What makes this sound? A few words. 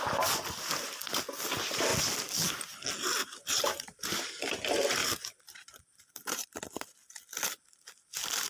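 footsteps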